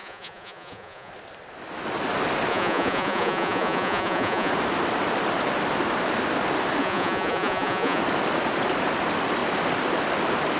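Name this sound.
creek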